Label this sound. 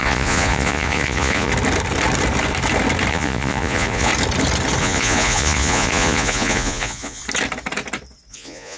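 pulse motor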